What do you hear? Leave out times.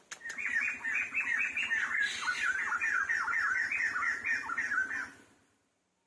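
An animal calling.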